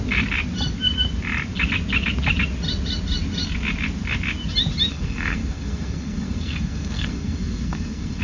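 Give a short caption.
Frogs calling from the reed bed in bouts of rapid pulsing croaks, several runs of calls with short breaks between them, over a steady low rumble.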